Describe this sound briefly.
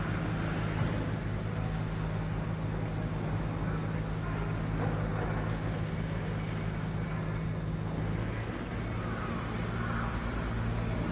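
Steady low hum of engines running, unchanging throughout.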